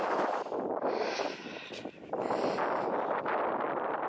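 Wind buffeting the microphone: a loud, steady rush with a brief lull about two seconds in.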